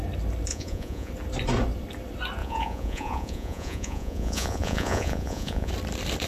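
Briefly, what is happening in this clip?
Kittens eating wet food from stainless steel bowls: chewing and lapping, with scattered clicks and a few sharp clinks of teeth or bowls.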